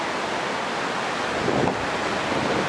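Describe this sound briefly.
Heavy surf on a stormy sea: waves breaking and rushing ashore in a steady, loud wash of noise. Gusts of wind buffet the microphone now and then, mostly in the first part.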